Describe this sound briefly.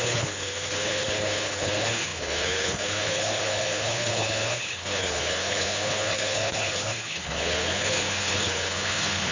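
A 40cc two-stroke backpack brush cutter running at high revs while cutting tall grass. Its engine pitch wavers up and down as the cutting head swings through the growth and takes the load.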